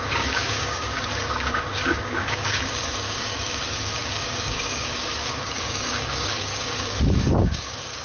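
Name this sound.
kitchen faucet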